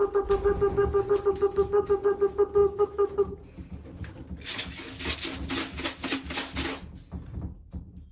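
Pigeon recall signal: a whistle-like call tone that pulses about eight times a second for about three and a half seconds, then a couple of seconds of rapid rattling shakes, used to call loft pigeons in through the trap.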